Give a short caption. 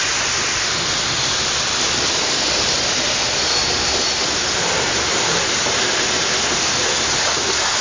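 High-pressure water spray from a self-serve car wash wand rinsing a car's engine bay.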